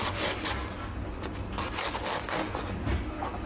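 A knife sawing lengthwise through the crisp baked crust of a Turkish pide on a wooden board. There are two runs of rasping strokes, one at the start and another about one and a half seconds in.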